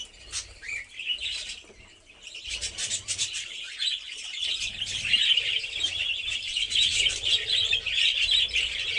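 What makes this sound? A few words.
budgerigar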